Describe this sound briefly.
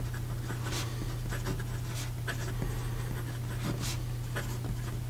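Fountain pen's fine steel nib scratching across lined paper as a sentence is written, with scattered small ticks as the nib touches down and lifts. Under it runs a steady low hum.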